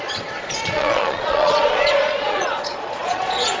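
Live basketball game sound: arena crowd noise with a ball dribbling and short sneaker squeaks on the hardwood court, and one sharp loud knock just before the end.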